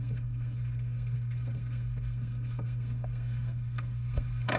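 Small clicks and ticks of a screwdriver working a Phillips screw out of plastic centre-console trim, with a brief, louder clatter of clicks near the end, over a steady low hum.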